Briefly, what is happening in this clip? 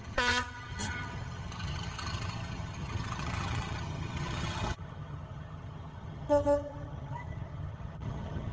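Train horns sounding as several different trains pass, about eight short blasts in all, some two-tone.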